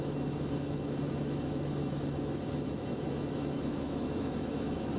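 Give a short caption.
Steady engine and propeller drone of a Royal Duke aircraft heard from inside the cockpit.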